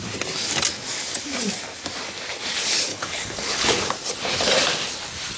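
Fishing gear being handled and packed away: a few sharp knocks and clatter over rustling.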